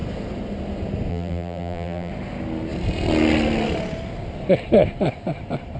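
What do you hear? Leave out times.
Distant radio-controlled model helicopter flying overhead.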